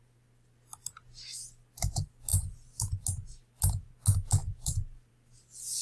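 Computer keyboard typing: a quick, uneven run of about a dozen key clicks as a search query is typed, starting about half a second in. A faint steady electrical hum runs underneath.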